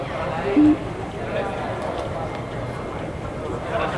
Ascolto il tuo cuore, città. I listen to your heart, city. Several chapters **SCROLL DOWN FOR ALL RECORDINGS** - Night with m’bira and Bur-Ya in background in the time of COVID19 Soundscape
"Night with m’bira and Burn-Ya in background in the time of COVID19" Soundscape
Chapter LXXXII of Ascolto il tuo cuore, città. I listen to your heart, city
Wednesdady May 20th 2020. Fixed position on an internal terrace at San Salvario district Turin, seventy one after (but day seventeen of Phase II and day three of Phase IIB) of emergency disposition due to the epidemic of COVID19.
Start at 10:31 p.m. end at 10:57 p.m. duration of recording 26’01”